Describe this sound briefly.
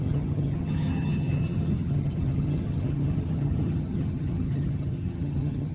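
DC streetcar running along its track, heard from inside the car: a steady low rumble with a thin high whine.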